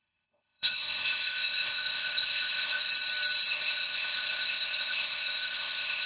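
Electric alarm bell ringing loudly and without a break, starting about a second in: a time's-up signal marking the end of the test.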